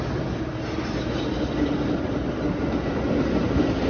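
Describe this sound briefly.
An EMD F40PH diesel locomotive of an arriving Metra commuter train passes close by.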